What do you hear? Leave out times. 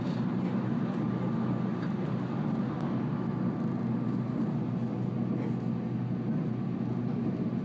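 JR 719 series electric train running at speed, heard from inside the passenger car: a steady rumble of wheels on rail, with a faint thin whine that comes and goes.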